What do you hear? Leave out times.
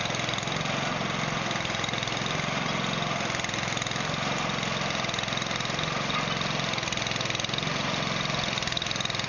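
Small engine of a trailer-mounted paddle mortar mixer running steadily as it mixes curb material.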